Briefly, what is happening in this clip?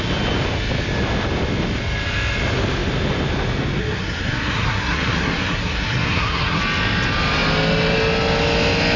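Yamaha MT-10's crossplane inline-four on its stock exhaust while riding.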